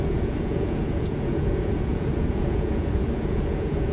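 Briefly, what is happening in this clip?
Steady low hum of commercial kitchen machinery.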